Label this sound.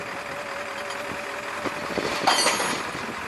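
tow truck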